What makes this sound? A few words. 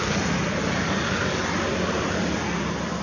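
traffic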